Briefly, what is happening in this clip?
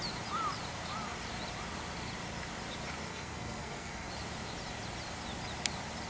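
Open-air countryside ambience.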